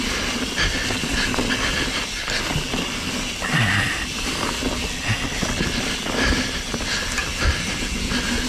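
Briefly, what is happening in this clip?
Mountain bike rolling fast along a dirt singletrack: knobby tyre noise with a steady hum, and the bike's rattles and knocks over bumps.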